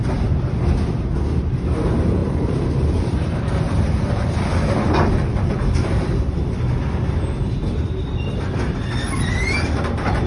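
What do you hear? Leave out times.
Container wagons of a freight train rolling past at a steady speed: a continuous low rumble of steel wheels on rail.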